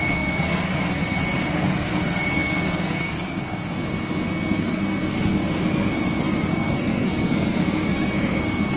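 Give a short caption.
Ford F550's 6.8L Triton V10 running steadily while it drives the hydraulics of an Altec TA37M aerial boom as the boom is worked, with a steady high whine from the hydraulic system over the engine noise.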